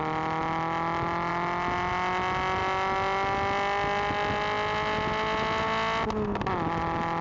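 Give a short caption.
Lotus Elise exhaust heard right at its twin tailpipes under hard acceleration.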